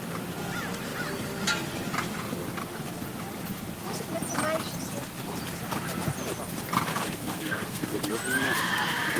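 A horse whinnying near the end, over faint scattered knocks.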